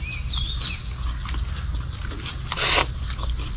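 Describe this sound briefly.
Outdoor ambience dominated by a steady high-pitched insect drone, over a low rumble. A few brief crunches come through as raw vegetables are bitten, along with occasional faint chirps.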